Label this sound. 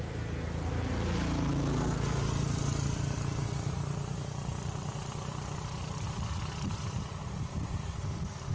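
vehicle engine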